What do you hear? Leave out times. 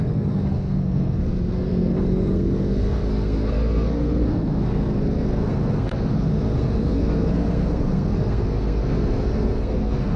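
Kawasaki Ninja 250 FI's parallel-twin engine running at road speed under heavy wind noise on the microphone.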